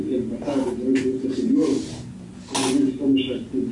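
A person talking over a telephone line, the voice thin and muffled. Several clicks cut in, the loudest a sharp click near the end.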